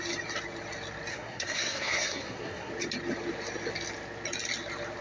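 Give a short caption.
Irregular scraping and clinking as a hand tool pushes and levels wet concrete and gravel, with a steady hum underneath.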